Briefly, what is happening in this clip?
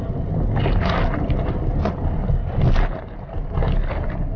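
Rushing whitewater and spray on a board-mounted action camera as a bodyboard rides a breaking wave: a loud, deep rushing noise with repeated sharp splashes of water hitting the camera.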